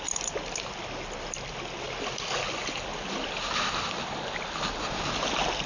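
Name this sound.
fly reel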